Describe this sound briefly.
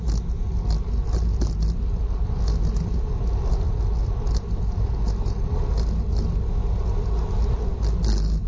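Wind buffeting a bicycle-mounted GoPro at racing speed: a loud, steady low rumble mixed with road noise, and frequent sharp clicks and small rattles from the bike.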